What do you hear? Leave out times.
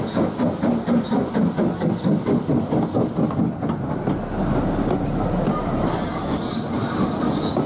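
Taff Vale Railway 0-6-2 tank engine No. 85 steaming towards and past.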